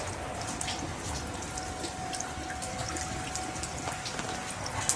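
Meltwater from thawing snow dripping irregularly onto a wet platform: scattered small sharp drips over a faint background hiss.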